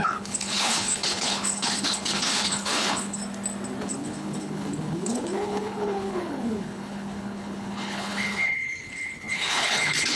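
Siamese cat yowling: a long caterwaul that rises and falls in pitch about four and a half to six and a half seconds in, after a short cry at the start. Bursts of scuffling, clattering noise come around a half to two and a half seconds in and again, loudest, near the end.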